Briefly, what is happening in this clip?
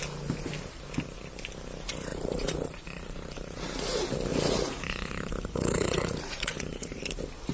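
Domestic cat purring, rising and falling in slow swells, with a few faint clicks.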